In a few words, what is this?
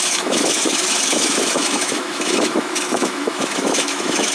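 pole lathe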